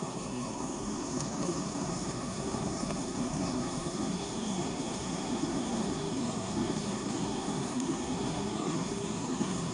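Handheld kitchen blowtorch on a gas canister burning with a steady, even rushing hiss as its flame sears a piece of food on a skewer.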